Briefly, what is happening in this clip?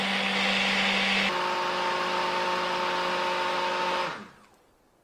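Handheld immersion blender running in a stainless steel pot of raw soap batter (rendered fat and lye solution) that is nearly at trace.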